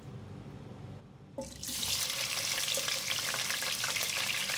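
Raw mutton pieces going into hot cooking oil in a pot: a loud sizzle starts suddenly about one and a half seconds in and keeps going as the meat begins to fry.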